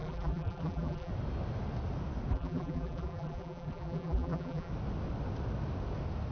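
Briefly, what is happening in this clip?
Car being driven, heard from inside the cabin: a steady low rumble of tyres and engine.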